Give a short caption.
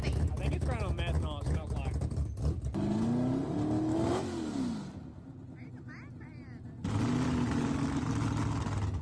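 Low rumble of a vehicle engine running, with voices in the background.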